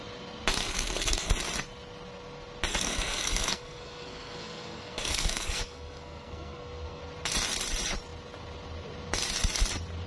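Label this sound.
welding arc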